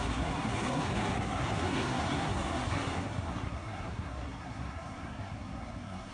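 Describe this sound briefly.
An electric level-crossing alarm rings steadily while a Kintetsu electric commuter train runs over the crossing.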